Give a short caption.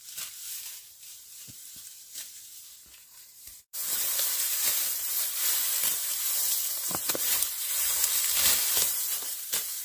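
Long grass being cut by hand and gathered into bundles: a rustling and tearing of stems with many short sharp strokes. It gets much louder and closer in the last part.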